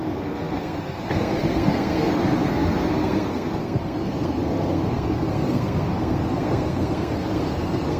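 Steady low rumbling noise of wind and sea surf, stepping up in loudness a little over a second in.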